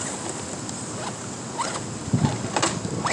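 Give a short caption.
RC cars on a wood-chip slope: a few clicks.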